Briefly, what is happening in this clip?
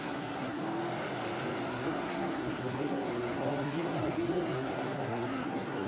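A field of dirt-track sportsman race cars running at racing speed, their engines loud and continuous as the pack goes around the oval.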